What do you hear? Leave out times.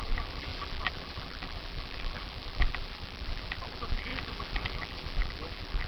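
Footsteps crunching on dry leaf litter and twigs on a woodland path, irregular soft crunches and snaps over a steady low rumble on the microphone.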